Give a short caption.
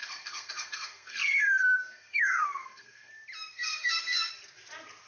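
Black-throated laughingthrush (poksay Hongkong) singing loudly: a varied string of whistled, slurred notes that rise and fall, mixed with harsh rattling chatter and quick runs of repeated notes.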